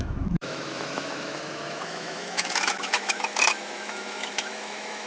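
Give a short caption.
Dodge Journey's 3.5 L V6 idling steadily, without the ticking that shows at cold start.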